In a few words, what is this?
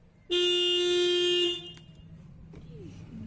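car horn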